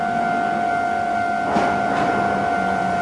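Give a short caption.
Nagano Electric Railway 2000 series electric train running into the station and slowing, its motor hum sliding down in pitch, with two short clattering bursts from the running gear.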